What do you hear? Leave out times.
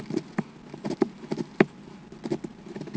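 Sharpened wooden pick scraping and picking rust out of the spring channel of a rusty Colonial Barlow pocket knife: faint, irregular little scratches and clicks.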